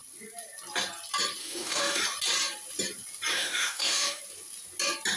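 Metal ladle scraping and clinking against the inside of a pressure cooker, stirring onions, mint and dried red chillies frying in oil. Irregular sharp clinks and scrapes, starting about half a second in.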